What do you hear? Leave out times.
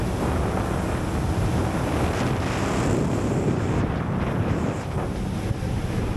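Motorboat running at speed: wind buffeting the microphone over the steady noise of the outboard motor and rushing water.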